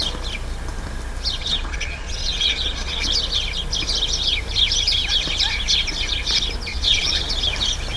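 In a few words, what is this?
birds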